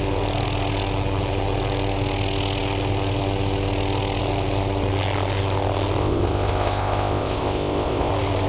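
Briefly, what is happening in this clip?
Helicopter hovering low overhead while lifting a sling load, its turbine and rotor blades giving a loud, steady drone.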